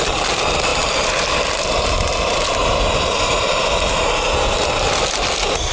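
Primus P136 gas canister stove burning steadily at full flame under a pot of boiling water, giving an even, unbroken hiss. A few low thumps come near the end.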